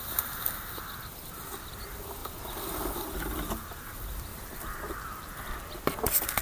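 Rustling of dry cereal stalks against a model glider's fuselage and wings, with a run of sharp clicks and knocks in the last couple of seconds as the glider is grabbed and lifted by hand. Underneath is a faint outdoor background with distant bird calls.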